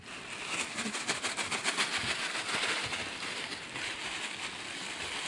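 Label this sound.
plastic crinkling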